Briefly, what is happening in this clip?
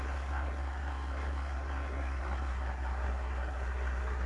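Cabin drone of a Volvo 940 Turbo on the move.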